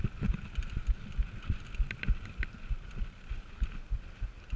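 Mountain bike rolling fast over a dirt and gravel forest trail: irregular low thumps and rattles as it jolts over bumps, over steady tyre noise.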